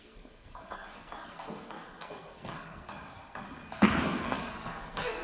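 Table tennis rally: the ball clicking off the bats and bouncing on the table, about four sharp ticks a second. A louder burst of noise breaks in about four seconds in, then the clicks go on.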